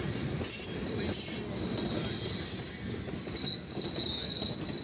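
Freight train boxcars rolling past, steel wheels rumbling steadily on the rails. A high, wavering wheel squeal sets in about three seconds in and keeps going.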